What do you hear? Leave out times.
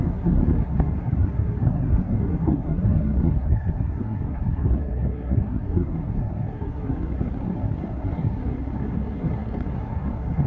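Small single-cylinder motorcycle engine running steadily.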